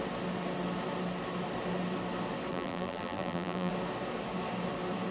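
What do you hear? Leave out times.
Steady fan-like machine hum with a low steady tone, unchanging throughout.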